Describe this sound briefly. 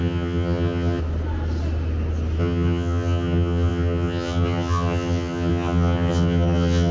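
Metro station ambience: a steady low rumble under the echoing voices of people in the hall.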